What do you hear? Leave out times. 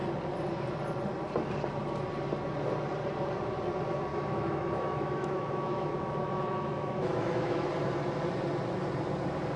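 Vehicle engines idling.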